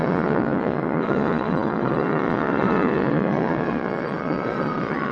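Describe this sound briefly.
A roller coaster train running along its track with a steady rushing rattle. Short rising-and-falling screams, likely from the riders, come again and again over it.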